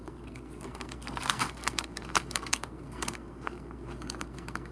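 SunChips Original multigrain chips crunching as they are chewed, and the chip bag crinkling as it is lifted: a run of irregular crackles from about a second in until near the end.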